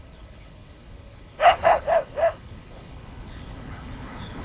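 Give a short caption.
Horses whinnying several times.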